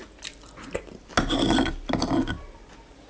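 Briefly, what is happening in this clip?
Close-miked mukbang eating: a person chewing and biting mouthfuls of chicken biryani rice and curried meat eaten by hand, with irregular wet clicks and smacks.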